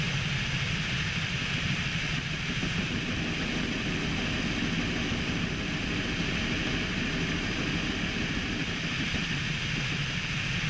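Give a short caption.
Helicopter in flight.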